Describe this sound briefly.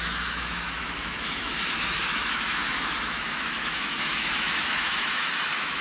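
Cars passing on a rain-wet street, their tyres hissing on the wet asphalt.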